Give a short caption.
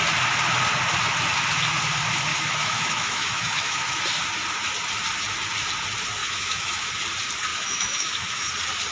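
Heavy rain falling steadily on pavement and puddles, a constant hiss.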